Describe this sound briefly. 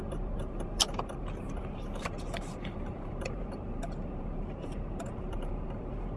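Steady car engine and road noise heard inside the cabin, with occasional sharp clicks and rattles.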